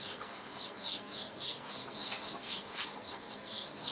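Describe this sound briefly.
Whiteboard duster wiping back and forth across the board.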